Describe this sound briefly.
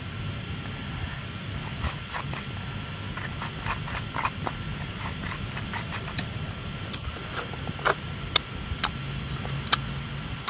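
Fingers squishing and mixing crushed chili in a coconut-shell bowl: a run of soft wet clicks.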